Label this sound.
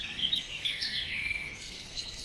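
bird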